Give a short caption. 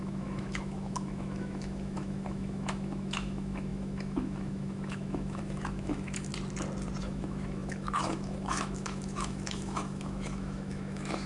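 A person chewing crispy fried chicken close to the microphone.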